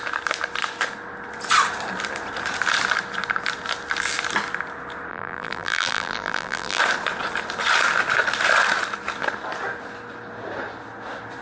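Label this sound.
foil wrapper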